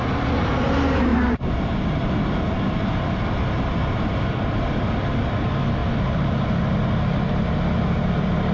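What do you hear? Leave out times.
An engine runs steadily under a continuous rumble.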